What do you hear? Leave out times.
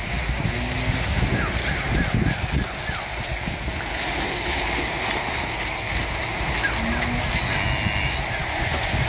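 Steady low rumble of wind and movement on a microphone carried by a rider on a mule herding calves through a dirt corral.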